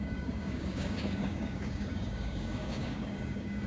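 Union Pacific intermodal freight train's double-stack container cars rolling past: a loud, steady rumble of steel wheels on rail with a few faint clicks over rail joints.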